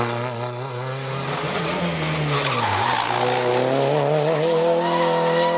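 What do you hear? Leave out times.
Rally cars taking a tarmac bend one after another, first a Renault Clio RS: engines revving hard, the pitch dropping off into the bend and climbing again as each pulls away, with tyre squeal.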